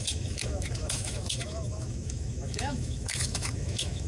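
Grape-trimming snips cutting dead and damaged berries out of a bunch of red table grapes: several sharp, short snips at uneven intervals over a steady low rumble.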